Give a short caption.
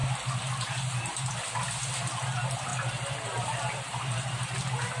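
Chicken necks boiling in adobo sauce in a metal wok: a steady bubbling with small pops scattered through it. A steady low hum runs underneath.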